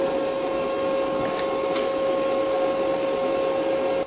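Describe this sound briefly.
Steady hum and whine of an idling welding machine, its tone unchanged throughout.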